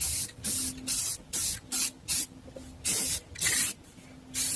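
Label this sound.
spray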